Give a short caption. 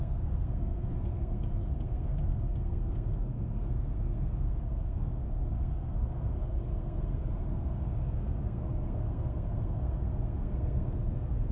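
Steady road noise of a car driving at highway speed.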